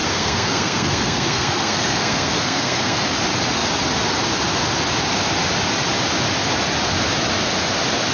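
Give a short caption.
Large tiered waterfall pouring into a pool.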